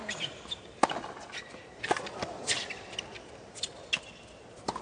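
Tennis rally on a hard court: sharp pops of the racket striking the ball, with the ball bouncing in between, a hit every second or so and a longer gap before the last one.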